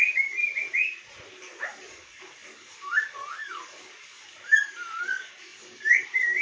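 Alexandrine parakeet whistling and chirping: a quick run of high chirps at first, then a single rising whistle, then three short whistled phrases that rise and fall.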